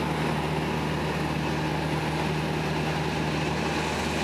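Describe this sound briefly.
Cessna 172 Skyhawk II's four-cylinder Lycoming engine and propeller droning steadily in flight, heard from inside the cabin with airflow hiss.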